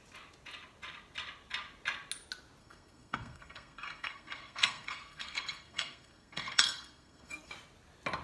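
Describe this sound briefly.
Steel lug nuts being spun off a truck's wheel studs by hand: a rapid, ratchet-like clicking of nut on thread.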